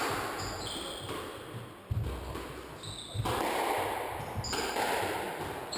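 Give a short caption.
Squash rally.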